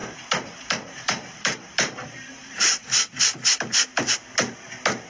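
Renovation work banging on a house wall with a hammer: a steady run of sharp blows, about three a second, with a short pause a little before halfway.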